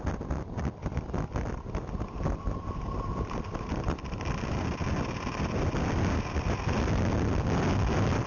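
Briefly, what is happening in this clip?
Wind buffeting the microphone of a moped under way, with engine and road noise mixed underneath.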